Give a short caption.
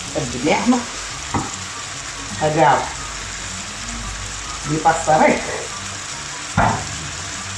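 Chicken pieces and sliced courgette sizzling steadily in a pan, while a wooden spatula stirs them and scrapes and knocks against the pan in irregular strokes.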